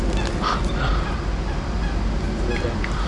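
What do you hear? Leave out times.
Geese honking a few times over a steady low rumble.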